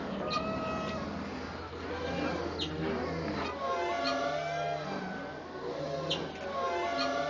Sandtorhafen/Traditionsschiffhafen Am Sandtorkai, Hamburg, Deutschland - Schwimmstege in Wind und Welle
March 2012